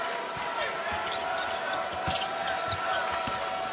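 A basketball bouncing on a hardwood court over a steady arena crowd murmur, with short, high sneaker squeaks from players moving on the floor.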